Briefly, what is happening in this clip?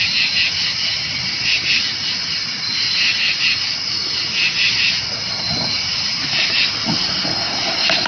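Night chorus of insects.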